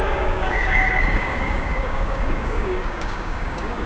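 Rugby players' shouted calls on the pitch, short rising-and-falling cries over a low rumble, with a brief steady high tone about a second in.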